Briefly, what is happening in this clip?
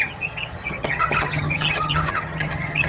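Chicks peeping continually as they feed: many short, high peeps overlapping, with scattered sharp taps and clicks.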